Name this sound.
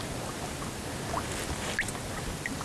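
water splash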